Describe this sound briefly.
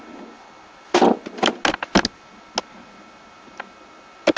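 Sharp, close taps and clicks in quick clusters of three to five.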